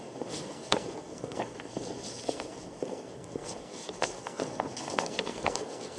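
Footsteps of a person walking down a hallway with a hard, polished floor: a string of short, sharp steps at a walking pace.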